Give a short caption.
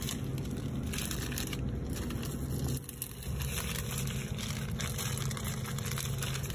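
Rattling and crackling handling noise from a wire shopping cart and plastic-wrapped deli-meat packages, over a steady low hum.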